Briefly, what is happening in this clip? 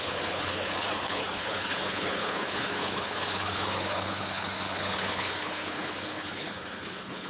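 Farm tractor diesel engines running steadily as tractors drive past.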